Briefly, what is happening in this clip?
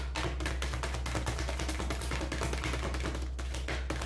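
A deck of tarot cards being shuffled by hand: a fast, dense run of soft card clicks and flicks.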